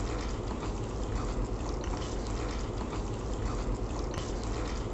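Chicken pieces and tomato-onion masala sizzling steadily in a stainless steel kadai as they are stirred with a wooden spatula.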